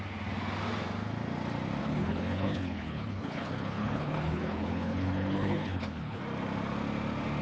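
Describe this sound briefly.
Auto rickshaw (keke) with a small single-cylinder engine, heard from inside the cab while riding. The engine note climbs as it pulls away and drops back several times, over steady road and wind rush.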